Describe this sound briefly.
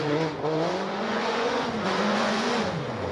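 Rally car engine revving hard on a gravel stage.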